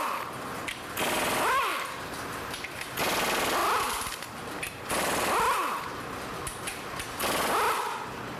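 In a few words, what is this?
impact wrench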